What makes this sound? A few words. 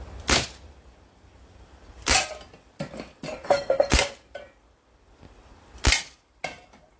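air rifle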